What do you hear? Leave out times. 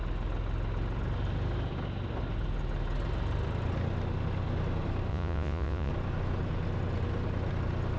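Tractor diesel engine running steadily, heard close with a lot of mechanical noise.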